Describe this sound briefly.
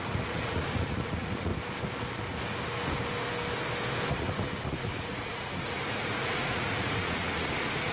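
Car engine running steadily on a chassis dynamometer, with a dense rushing noise and a steady thin whine over it.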